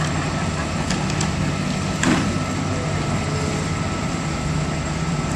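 Steady low mechanical drone, with a single knock about two seconds in as the enclosed cargo trailer's loading ramp comes to rest.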